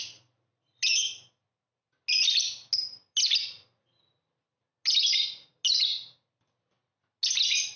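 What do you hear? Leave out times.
Lovebird calls: a series of short, shrill, separate chirps with silent gaps between them.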